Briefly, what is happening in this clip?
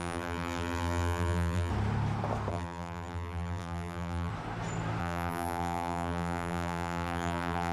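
Steady city street traffic at a busy intersection: car and taxi engines and tyres running together in a continuous wash of noise.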